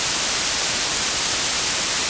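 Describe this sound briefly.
Loud, steady static hiss with no change, harshest in the high treble.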